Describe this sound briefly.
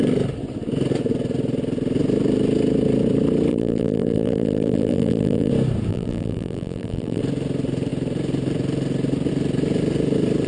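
Trail motorcycle engine running as it is ridden, the throttle opening and easing off in long stretches.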